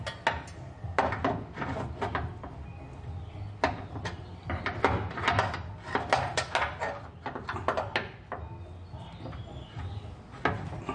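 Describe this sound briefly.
Steel parking brake cable and linkage of a 1964 Chevrolet Impala clinking and rattling against the frame as they are worked into place by hand.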